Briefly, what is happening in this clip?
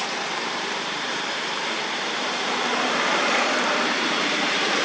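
Road traffic passing.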